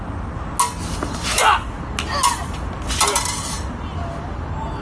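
Fencing blades clashing in a stage-fencing exchange: about five sharp metallic clinks in quick succession, a few ringing briefly.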